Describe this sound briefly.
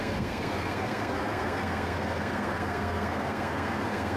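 Refrigeration condensing unit running.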